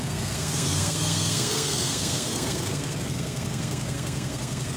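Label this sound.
car engine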